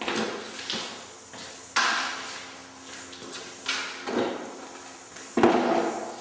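Four sudden knocks or bumps, spaced about one and a half to two seconds apart, each fading out over about half a second, over a faint steady hum.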